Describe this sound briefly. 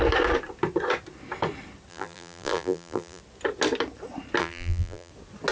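Scattered sharp clicks and taps of small hand tools and wires being handled, as a pair of side cutters is picked up and worked at the wire terminals.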